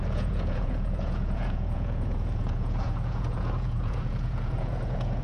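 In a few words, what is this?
tractor engine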